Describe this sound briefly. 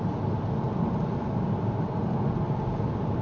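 Steady road and engine noise inside a car's cabin as it cruises along a dual carriageway: a constant low tyre rumble with no change in pace.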